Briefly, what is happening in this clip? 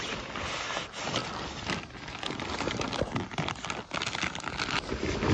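Soft, irregular crinkling and rustling of fabric or gear handled close to the microphone, with scattered small crackles.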